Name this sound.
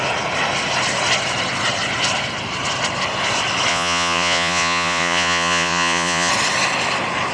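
model jet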